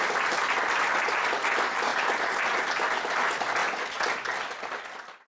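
Audience applauding, a dense steady clapping that cuts off suddenly near the end.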